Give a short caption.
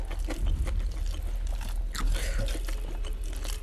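Fingers squishing and mixing fried rice with Manchurian gravy on a steel plate, with irregular small clicks and wet squelches, and mouth-close chewing. A low steady hum runs underneath.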